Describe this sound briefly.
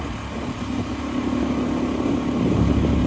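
A step-through Cub motorbike's small single-cylinder four-stroke engine running steadily while riding, with road and wind noise heard from the rider's seat.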